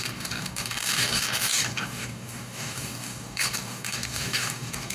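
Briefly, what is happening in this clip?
A utility knife blade slicing through thermocol (polystyrene foam) plates, in short runs of cutting strokes with brief pauses between. A faint steady low hum runs underneath.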